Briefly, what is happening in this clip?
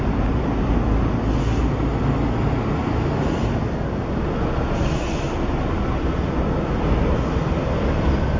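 Double-decker diesel bus's engine running as it pulls away.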